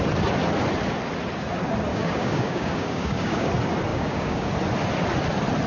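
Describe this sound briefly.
Shallow surf washing and breaking, a steady rushing noise that swells and eases.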